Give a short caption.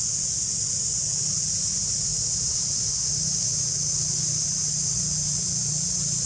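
Loud, steady high-pitched drone of an insect chorus, with a low steady rumble underneath.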